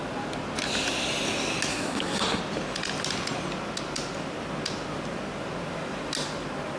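Light plastic clicks and a short scraping rustle from hands working a plastic Play-Doh ice cream maker, over a steady low hiss.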